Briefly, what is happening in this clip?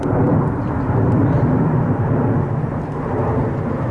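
Jet airliner passing overhead: a steady, low, rumbling roar from its engines.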